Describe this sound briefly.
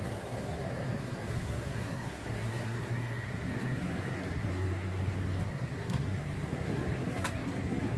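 Steady low rumble of the street-stall surroundings, like road traffic and a running gas burner, with a few sharp metallic clicks of strainer baskets and utensils against the stainless soup pot.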